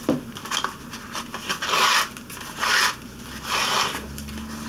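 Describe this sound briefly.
Paper rustling and handling as a hand-sewn book's folded paper signatures and paper wrapper cover are shifted and turned, with scattered light taps and clicks.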